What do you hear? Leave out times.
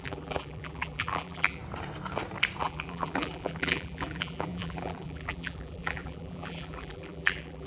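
A person chewing and crunching mouthfuls of fried tilapia and rice eaten by hand.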